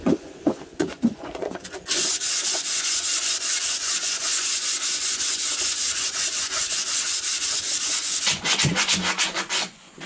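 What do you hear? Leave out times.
Sandpaper scraping rapidly back and forth over oak, sanding down dried grain filler.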